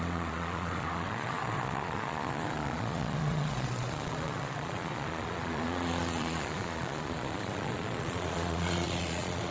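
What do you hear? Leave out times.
Traffic on a multi-lane toll highway: cars, trucks and buses passing in a continuous stream of tyre and engine noise, swelling a little now and then as vehicles go by.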